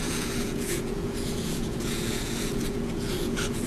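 Sharpie felt-tip marker drawing lines on paper, a scratchy rasp in several short strokes as a grid is ruled out, over a steady low hum.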